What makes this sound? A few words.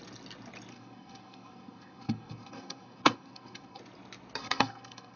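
pouring water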